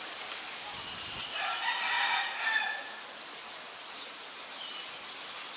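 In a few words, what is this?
rooster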